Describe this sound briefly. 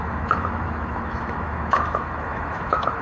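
Pickleball paddles striking the plastic ball during a rally.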